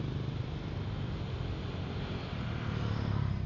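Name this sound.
vehicle engine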